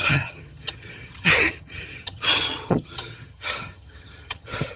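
A cyclist panting hard from the effort of pedalling uphill, a loud breath about once a second, with short sharp clicks in between.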